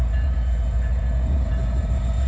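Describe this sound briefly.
Amtrak diesel locomotive running while standing still: a steady low engine rumble.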